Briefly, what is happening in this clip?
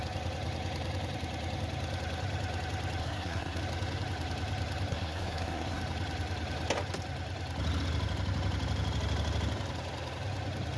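Motorcycle engine idling.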